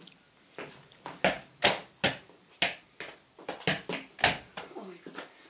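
A string of about a dozen sharp knocks and thumps, irregularly spaced, the loudest near two seconds in and again about four and a half seconds in: a mini football kicked at a plastic bottle, hitting furniture and the floor, mixed with footsteps.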